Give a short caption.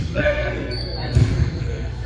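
Volleyball play in an echoing gym.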